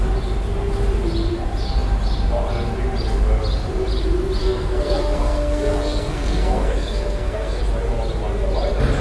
cologne, south, annostr, johanneshaus
soundmap: cologne/ nrw
obdachlose und bauarbeiten vor dem johanneshaus, köln annostrasse, morgens
project: social ambiences/ listen to the people - in & outdoor nearfield recordings